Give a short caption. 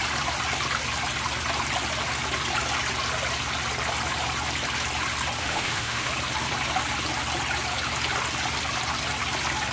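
Water pouring into a koi tank and splashing steadily on the surface.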